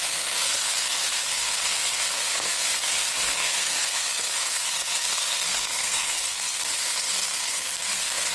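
Oxtail pieces searing in hot oil in an enamelled Dutch oven: a steady, loud sizzle, with a single light click about two and a half seconds in.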